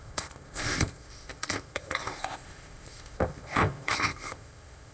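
Utility knife scoring a fiber-cement clapboard along a metal layout square used as a straight edge: a series of short scraping strokes, each pass cutting a groove so the board can be snapped.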